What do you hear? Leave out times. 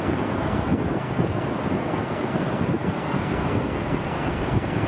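Sea surf breaking and washing in the shallows, a steady rushing roar, with wind buffeting the microphone.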